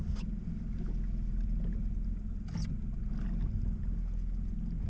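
Outboard motor running steadily at trolling speed, a low even hum, with a couple of short light clicks on the boat.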